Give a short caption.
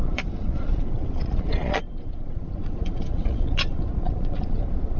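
Eating sounds: chewing and a paper napkin rustling, over a steady low hum inside a car. Scattered small clicks.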